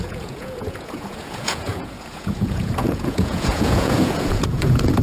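Kayak hull running aground and scraping up a wet concrete slipway, with several sharp knocks, starting about two seconds in. Before that, water sloshing and wind on the microphone.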